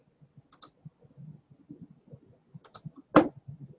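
A few short, sharp clicks from computer controls on a near-silent background: a pair about a second in, another cluster near three seconds, and the loudest single click just after that.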